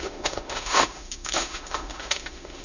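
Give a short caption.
Crinkling and tearing of Pokémon card packaging, the plastic blister and a foil booster wrapper being opened by hand, in irregular crackles and short snaps.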